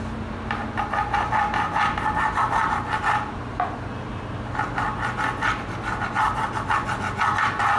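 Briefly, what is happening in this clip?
Steel palette knife scraping and dabbing acrylic paint across the painting's surface in runs of quick repeated strokes with short pauses between them.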